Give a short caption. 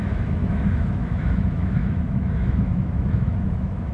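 Wind buffeting an outdoor camera microphone: a loud, low rush that swells and eases unevenly.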